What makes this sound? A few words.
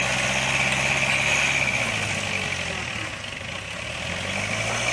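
trencher engine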